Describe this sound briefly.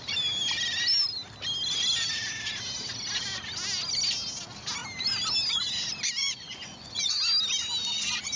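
A flock of gulls feeding on dead fish, calling continuously with many short, high squawks and cries overlapping one another, with louder bursts of calling at times.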